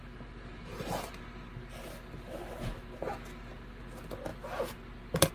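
Rotary cutter blade rolling through quilting cotton along an acrylic ruler on a cutting mat: a few short, faint scraping cuts, with a sharp click about five seconds in.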